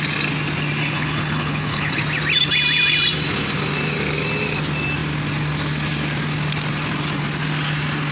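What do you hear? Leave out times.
A steady low hum that does not change over the whole stretch, over faint street background noise.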